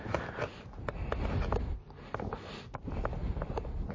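Rustling and crackling of a stiff roll-top dry bag's fabric and a pillow as the pillow is pushed into the bag by hand, with many short, irregular crackles.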